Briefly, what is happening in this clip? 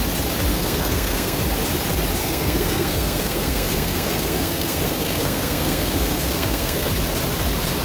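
River water rushing between large moss-covered stepping stones close to the microphone, a loud, steady, unbroken rush.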